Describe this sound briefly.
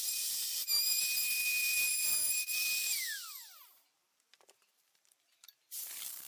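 Compact trim router with a 12 mm bit and edge guide running at full speed with a high, steady whine as it cuts a shallow recess into the particleboard edge of a melamine shelf.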